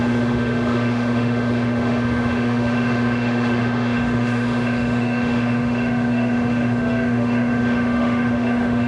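Passenger train rolling slowly past, giving a steady low drone with a constant hum.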